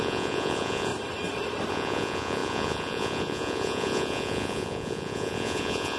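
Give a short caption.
Passenger coaches rolling past close by, with a steady rumble and clatter of wheels on the rails.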